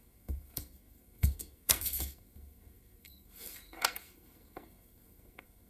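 Scattered taps, thumps and short scratchy scuffs of a kitten's paws and claws hitting the wall and floor as it pounces after a laser dot. The loudest are a sharp thump and a scrabble a little under one and a half seconds in, with another scuff about three and a half seconds in.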